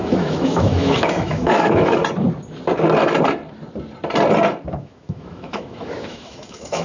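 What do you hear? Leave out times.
Young calf moving about in a straw-bedded pen: hooves shuffling and rustling the straw, with irregular knocks and rubs against the wooden boards of the pen.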